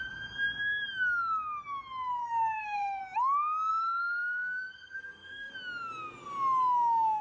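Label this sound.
police siren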